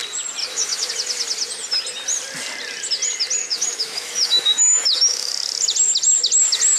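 Songbird singing: fast runs of high, quick down-slurred notes in several phrases, loudest near the end.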